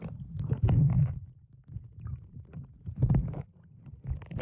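Muffled underwater noise from a phone microphone submerged in a swimming pool: low rumbling surges of moving water and bubbles, coming and going irregularly, with a few dull knocks.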